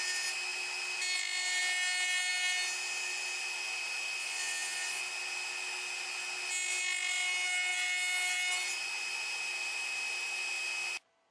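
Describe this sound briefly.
Router spindle of a home-built woodworking milling machine running with a steady whine.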